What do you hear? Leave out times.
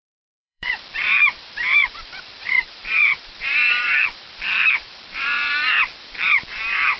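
A meerkat, a kind of mongoose, gives two loud, drawn-out calls at a steady pitch.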